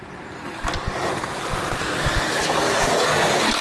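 Skateboard wheels rolling over concrete, the rolling noise growing louder, then a sharp pop of a skateboard tail near the end as the skater ollies up onto a handrail.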